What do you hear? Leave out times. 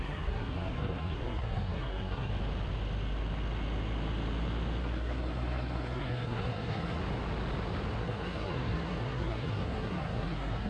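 BMW R1200GS Adventure's boxer-twin engine running under way, mixed with a heavy rush of wind noise.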